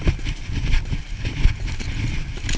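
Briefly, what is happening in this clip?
Snowboard sliding and scraping over spring snow, with rough rumbling on the body-mounted camera's microphone.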